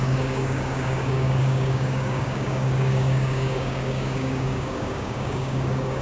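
City street ambience: a steady low machine hum, such as an idling engine or air-conditioning plant, over a constant wash of traffic noise. The hum weakens about five seconds in.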